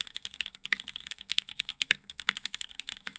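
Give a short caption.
Steady fast typing on a Lyn Whale polycarbonate-case custom mechanical keyboard with lubed Gateron Ink Black linear switches on an aluminium plate and GMK ABS keycaps. The keystrokes are dense and come without pauses.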